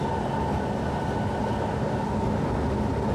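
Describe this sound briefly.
Inside a Kawasaki C151 metro train car running steadily between stations: continuous rumble of wheels and running gear with a constant hum.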